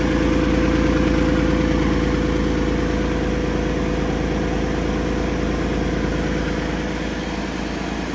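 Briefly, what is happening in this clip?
PACCAR MX-13 inline-six diesel engine running on a test stand at a steady idle.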